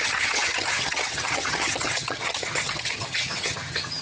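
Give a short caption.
Audience applauding.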